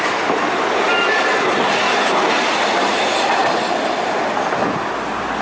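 A Tosaden streetcar passing on the nearer track, its steel wheels running over the rails with a clatter and a brief faint squeal about half a second in.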